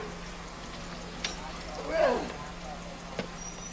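Steady low street hum with a couple of faint knocks, and one short shouted cry from a person about two seconds in.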